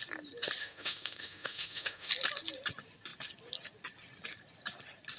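Steady high-pitched chorus of insects chirring in the trees and grass, with faint scattered ticks over it.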